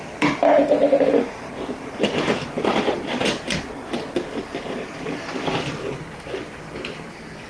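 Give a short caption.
A metal butter dish knocking and clattering against a hardwood floor as a dog noses it and a baby grabs at it.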